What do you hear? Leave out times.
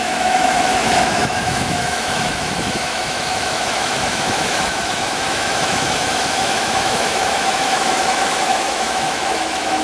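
London Underground S stock electric train running through at speed: a steady rumble of wheels on rail with a steady high whine from its traction equipment.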